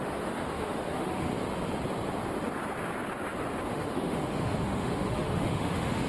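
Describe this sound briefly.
Steady rush of wind buffeting the microphone of a camera mounted on a tandem hang glider in flight.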